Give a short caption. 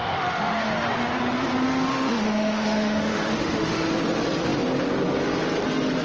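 Several IMSA sports-prototype and GT race cars running past at racing speed, their overlapping engine notes rising and falling as they brake and accelerate.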